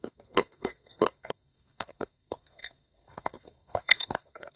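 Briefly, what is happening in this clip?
Chalk coated in clay paste being bitten and chewed close to the microphone: dense, irregular crisp crunches and snaps, with brittle pieces clinking against the bowl as they are handled.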